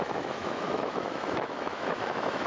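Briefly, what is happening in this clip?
Honda CB1300 motorcycle under way: its inline-four engine running beneath heavy wind noise on the microphone.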